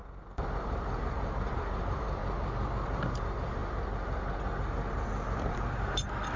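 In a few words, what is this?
truck engine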